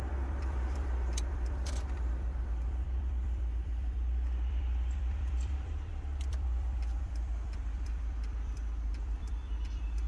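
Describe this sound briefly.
Volvo 940 turbo on the move, heard from inside the cabin: a steady low engine and road drone.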